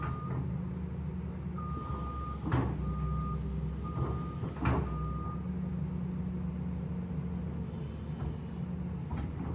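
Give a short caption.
Steady diesel engine drone from a Kobelco excavator pulling a mud-stuck Toyota pickup free.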